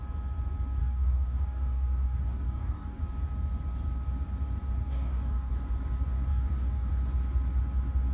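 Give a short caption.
Amtrak Cascades Talgo passenger train sounding its horn and rushing past at speed.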